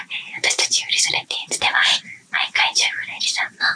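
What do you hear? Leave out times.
Soft whispered talking close into a binaural ear-shaped ASMR microphone, in short phrases with brief pauses.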